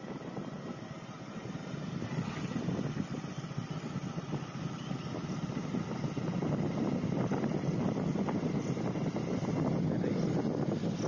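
Motorcycle running along a road, its engine mixed with rushing wind noise on the microphone, getting louder over the first half as it picks up speed.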